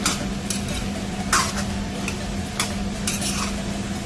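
A spatula stirring diced ash gourd and potato in a metal pan, scraping and clacking against the pan at irregular moments over a steady sizzle of frying.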